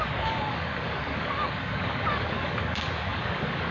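Steady rush of water flowing along a shallow concrete drainage ditch, with a few brief high chirps and a single sharp click about three seconds in.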